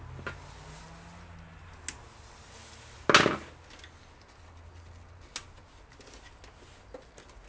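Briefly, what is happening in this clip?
PC power cables being handled and routed inside a computer case: scattered clicks, rustles and knocks.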